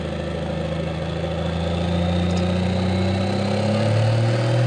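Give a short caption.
Peterbilt semi truck's diesel engine at full throttle pulling the sled.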